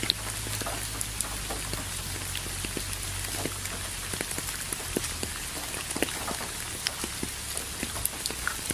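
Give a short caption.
Steady rain falling, with many separate drops ticking close by over an even hiss and a low rumble underneath.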